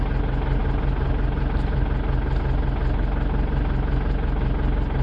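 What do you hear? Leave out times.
Vehicle engine idling steadily, an even low hum with no change in speed.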